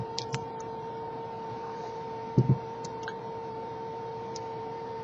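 Small clicks and taps of hard plastic as a Mega Bloks dragon model and its figures are handled, with two louder knocks close together about two and a half seconds in, over a faint steady hum.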